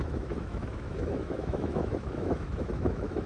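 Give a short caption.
Wind buffeting the microphone in irregular gusts over the steady low rumble of a car driving along a street.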